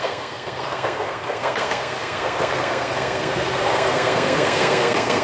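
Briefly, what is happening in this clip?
Two-car electric commuter train of the Ryutetsu Nagareyama Line passing, its wheels clicking over the rail joints over a steady running hum.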